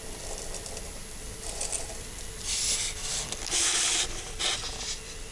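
Snowstorm wind buffeting the microphone with a steady low rumble, broken by short rustling gusts of hiss, the strongest about three and a half seconds in.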